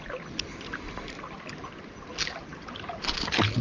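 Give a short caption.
Shallow creek water running steadily.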